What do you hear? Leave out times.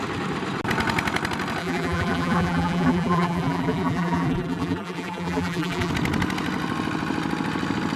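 Single-cylinder diesel engine of a Kubota RT120 two-wheel power tiller running steadily, with a rapid, even firing beat.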